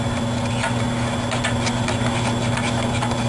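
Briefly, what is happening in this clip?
Scattered small clicks and taps of plywood parts being handled and a small screw being driven with a screwdriver, some in quick clusters, over a steady electrical hum.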